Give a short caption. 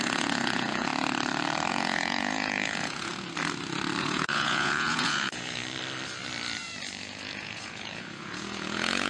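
Motocross dirt bike engines revving hard through the corners, their pitch rising and falling over and over as the throttle opens and shuts, with a few brief lulls between bikes.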